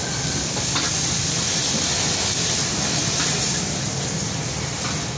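Kwetiau (flat rice noodles) stir-frying in a hot wok over a gas burner, sizzling hard from a sudden start as the wok flares with flame. A few light metal clinks from the cooking tools are heard through it, and the sizzle eases off near the end.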